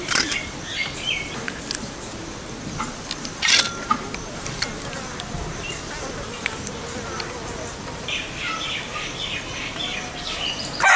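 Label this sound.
frying food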